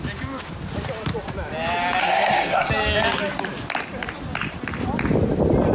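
Players' raised voices calling out across an outdoor handball game, loudest between about two and three and a half seconds in, followed by a few sharp knocks of ball play.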